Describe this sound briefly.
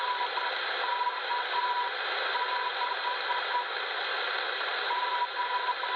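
A CW beacon sending Morse code, received on a 10-metre HR-2510 transceiver through a 6-metre transverter. It is heard as a single steady tone keyed in dots and dashes over a loud hiss of receiver noise.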